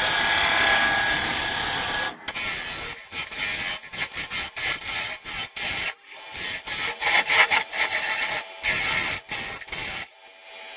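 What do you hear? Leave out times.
Turning tool cutting a spinning chestnut wood plate blank on a wood lathe: a continuous rough scraping of steel on wood, broken by many short gaps.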